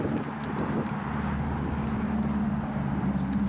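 Steady low hum of a motor vehicle's engine running, with wind rumbling on the microphone.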